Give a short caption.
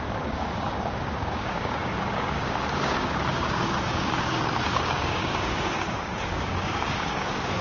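City street traffic.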